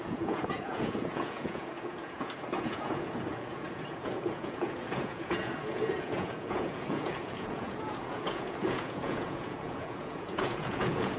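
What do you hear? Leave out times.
Vintage electric streetcar running on rails, heard from inside its front cab: a steady running noise and hum, with wheels clicking and clattering over rail joints.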